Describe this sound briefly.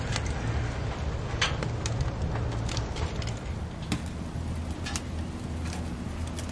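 Split logs burning in a wood-burning stove: irregular sharp crackles and pops over a low, steady rumble.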